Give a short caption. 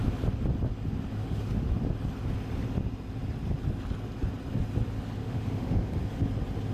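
Wind buffeting the microphone over the steady low hum of a boat's engine under way.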